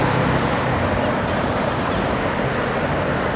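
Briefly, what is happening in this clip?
Steady hum of city traffic, an even rumble with no distinct events.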